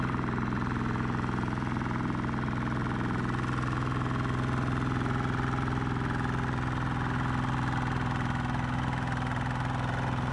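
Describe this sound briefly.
Two-wheel power tiller's single-cylinder diesel engine running steadily under load as it hauls a loaded trailer through deep mud.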